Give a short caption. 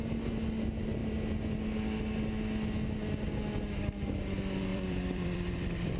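BMW S 1000 RR's inline-four engine running under way, heard from on the bike.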